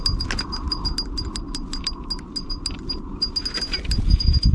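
Spinning reel clicking rapidly and unevenly, light metallic ticks, while a large sturgeon is played on light walleye tackle. A low rumble rises near the end.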